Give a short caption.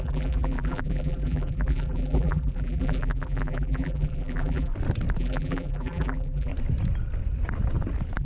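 Mountain bike descending a rocky trail: tyres, chain and frame rattling and knocking over rocks in a quick, irregular clatter over a steady low rumble.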